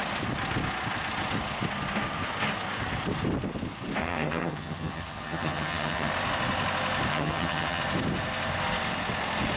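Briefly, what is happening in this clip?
John Deere 5100M tractor's turbocharged four-cylinder diesel engine running steadily while the front loader is raised and lowered.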